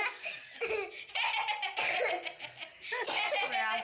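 An elderly woman and a younger woman laughing together, with a few words mixed in.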